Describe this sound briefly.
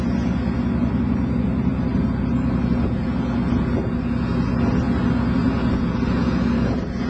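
Motorboat engine running steadily at speed.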